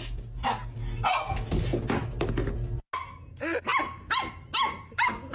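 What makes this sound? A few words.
puppy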